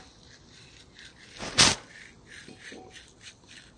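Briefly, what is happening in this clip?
Cleaning strokes rubbing the pistons of a Honda VFR800 rear brake caliper, a quick, even rhythm of short strokes.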